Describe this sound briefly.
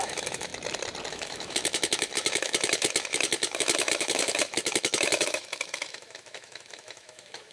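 Electropneumatic paintball markers firing rapid strings of shots.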